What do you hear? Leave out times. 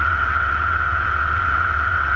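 Paramotor engine and propeller running steadily in flight: a continuous drone with a strong high whine.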